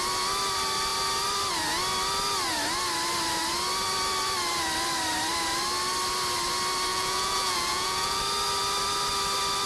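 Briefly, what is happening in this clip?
Geprc Cinelog 35 FPV quadcopter's brushless motors and propellers whining, the pitch rising and falling as the throttle changes.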